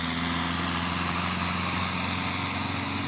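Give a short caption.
Nuffield 460 Turbo tractor's diesel engine working under a heavy load.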